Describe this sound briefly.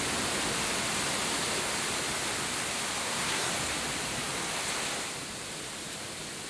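Sea waves breaking and washing over rocks just below the cave mouth, a steady rushing noise.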